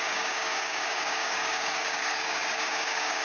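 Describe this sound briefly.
Cooling fans of a six-card ATI Radeon HD 5870 mining rig running flat out under full load.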